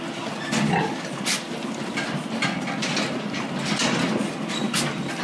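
Piglets grunting low a few times as they crowd and nose about, with sharp clicks and knocks scattered among the grunts.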